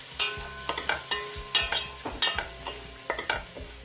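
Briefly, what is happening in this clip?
Chopped onions sizzling in hot ghee in a pan, a steady hiss.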